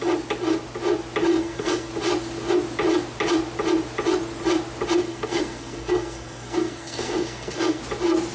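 Nut file scraping back and forth in a guitar nut slot in quick even strokes, about two to three a second. The file is recutting the E-string slot, which had been cut too low and was filled with superglue and nut sanding dust.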